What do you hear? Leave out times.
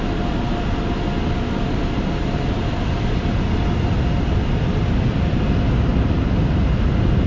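Automatic soft-touch car wash machinery heard from inside the car.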